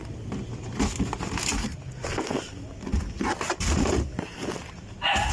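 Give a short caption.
Packaged groceries and a cardboard box being handled: a run of short knocks and rustles as boxes and a plastic tub are set down and shifted.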